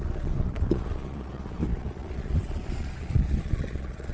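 The engine of the site's concrete-casting machinery runs steadily, its sound mostly low-pitched, with a few short knocks of tools and concrete work over it.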